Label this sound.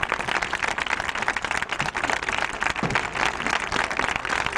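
crowd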